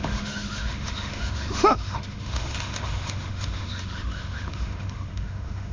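A baitcasting reel is cranked steadily to work a Whopper Plopper topwater lure across the water, with scattered small clicks and splashes. About two seconds in there is a single short, louder call.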